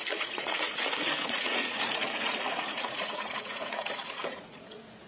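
Water poured from a small plastic bottle through a funnel into a large plastic soft-drink bottle, running steadily and then stopping about four seconds in.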